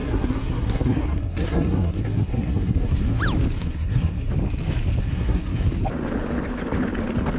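Wind buffeting an action camera's microphone as a mountain bike rides a rough, rocky trail, with rattles and knocks from the bike and tyres over the ground. A brief falling squeak sounds about halfway through.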